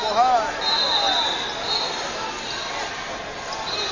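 A few short squeaks, rising and falling, in the first second, typical of wrestling shoes on the mat. They sit over the steady chatter of a crowded hall, with a faint high steady tone running through.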